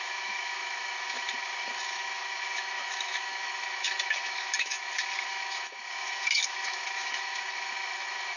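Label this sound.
handling noise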